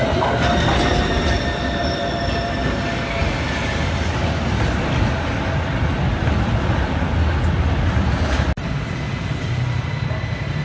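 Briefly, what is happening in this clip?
Milan electric trams passing close on wet track: a low rumble of steel wheels on the rails under a steady high whine, with sharp clicks as the wheels run over rail joints and points.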